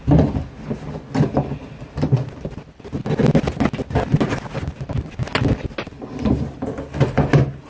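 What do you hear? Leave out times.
A cardboard box being handled and pressed by hand: an irregular run of knocks, scrapes and rustles of cardboard.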